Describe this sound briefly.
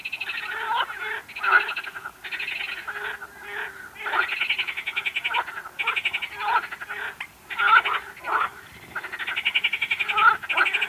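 Frogs croaking in chorus.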